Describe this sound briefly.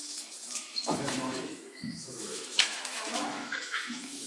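Indistinct low voices in a room.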